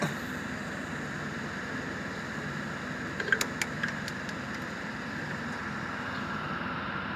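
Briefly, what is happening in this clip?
Steady mechanical hum like an engine running.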